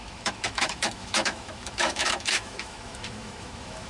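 Clicks and clacks as a queen excluder is lifted off the top bars of beehive frames: a quick run of about eight sharp knocks and scrapes in the first two and a half seconds, then only faint background.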